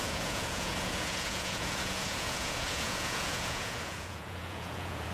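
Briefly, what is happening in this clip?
Steady roar of ocean surf breaking on a beach, with wind rumbling on the microphone.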